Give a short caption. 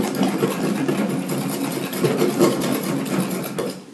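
Wire whisk beating a wet mixture of egg, sugar and apple compote in a glass bowl, its wires clicking rapidly and evenly against the glass.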